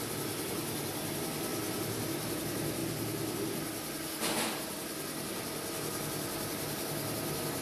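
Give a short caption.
A 2 HP V-type twin-cylinder, belt-driven air compressor running with a continuous mechanical hum and a couple of brief clicks.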